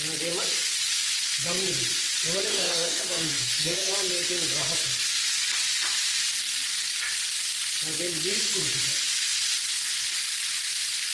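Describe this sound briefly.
Vegetables sizzling steadily as they fry in hot oil in a pan, stirred with a spatula now and then. A low voice is heard in short stretches over the sizzle.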